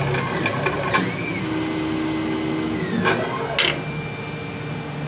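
Small metal clicks and taps from a pin-tumbler lock cylinder and steel tweezers being handled, with one sharper click about three and a half seconds in, over a faint steady hum.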